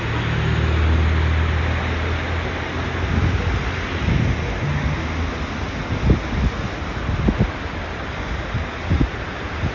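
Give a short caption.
Steady rush of a shallow, fast river running over gravel bars.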